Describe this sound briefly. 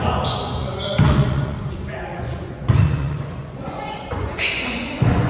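Indoor volleyball being played in an echoing gym.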